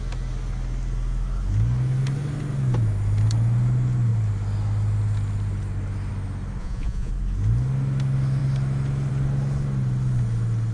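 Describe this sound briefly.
Car engine heard from inside the cabin as the car pulls away and drives. Its note climbs and drops back several times as it accelerates, settling into steady running between.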